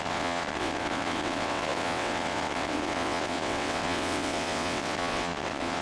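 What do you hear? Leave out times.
East Rail Line electric multiple-unit train running into the station, a steady rumble of wheels on track.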